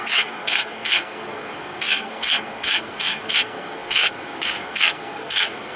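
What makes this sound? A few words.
spray can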